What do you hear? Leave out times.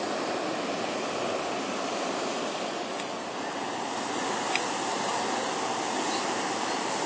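Steady rushing noise throughout, with a few faint clicks.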